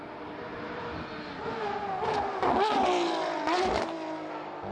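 Ferrari FXX K Evo's naturally aspirated V12 race engine at high revs, growing louder as the car nears. Around the middle its pitch drops and jumps through quick gear changes, with a few sharp exhaust cracks.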